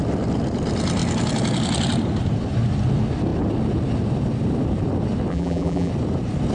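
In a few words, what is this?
race car engine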